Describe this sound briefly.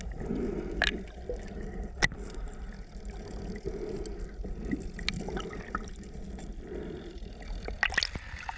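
Water rushing and gurgling against an underwater camera housing beside a speared king mackerel, with a steady low rumble and scattered sharp clicks and knocks.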